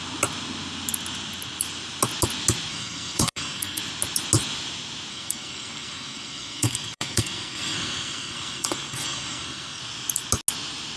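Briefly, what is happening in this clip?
Typing on a computer keyboard: irregular runs of key clicks with short pauses between them, over a steady faint hiss.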